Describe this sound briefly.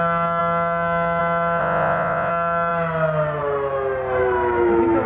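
Air-raid siren wailing.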